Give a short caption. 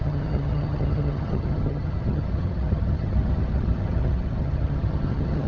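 1987 International Paystar dump truck's diesel engine running steadily under way, heard from inside the cab together with road and cab noise.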